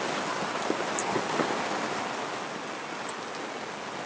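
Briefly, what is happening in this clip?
Heavy downpour of rain on a city street.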